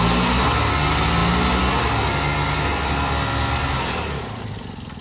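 An engine running steadily, then fading out over the last second or so.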